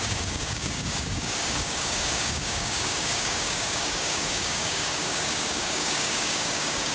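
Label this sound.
wind noise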